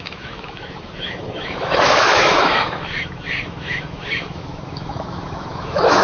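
Small waves washing up over a pebble beach in two surges, about one and a half seconds in and a louder one about five and a half seconds in. Between them comes a quick run of five faint high chirps.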